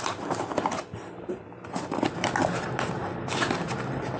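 Cardboard box being handled and pried open: scattered rustles, scrapes and small clicks of cardboard and packaging, with a short lull just after a second in and a sharper click near the three-second mark. The box is hard to open.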